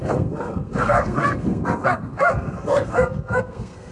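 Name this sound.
wolf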